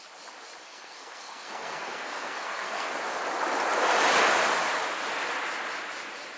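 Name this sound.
waves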